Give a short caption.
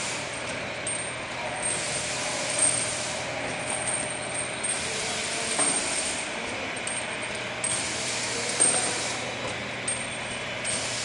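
Pneumatic preprocessor machine cycling.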